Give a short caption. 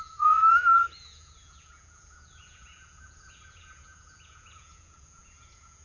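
A person whistling a bird call close to the microphone to lure a forest ground bird.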